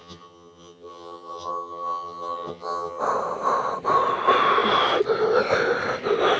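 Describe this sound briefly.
Battery-powered toy train running on plastic track: a steady motor whine with scattered clicks, growing louder as the train approaches and passes close by.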